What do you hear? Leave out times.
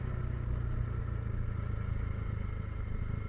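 Motorcycle engine running steadily while riding.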